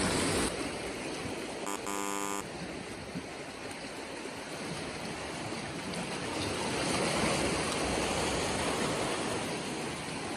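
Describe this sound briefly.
Sea waves surging and washing around concrete tetrapods.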